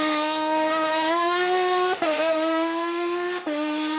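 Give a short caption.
Hillclimb sports prototype race car's engine at high revs under full acceleration, its note climbing steadily.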